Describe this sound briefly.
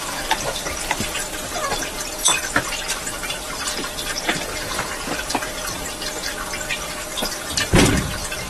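A red tabby-and-white domestic cat grooming itself, its tongue making soft wet licking clicks in two runs.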